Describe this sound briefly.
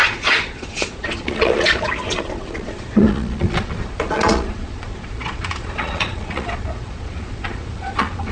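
Hand-twisted pepper mill grinding pepper into a soup pot.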